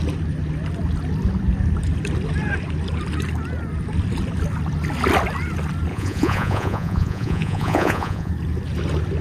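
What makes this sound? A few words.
waves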